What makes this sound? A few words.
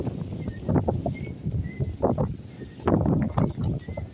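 footsteps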